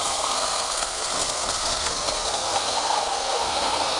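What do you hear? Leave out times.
Small 16mm-scale live-steam model locomotive running with a train of hopper wagons: a steady hiss with rumble.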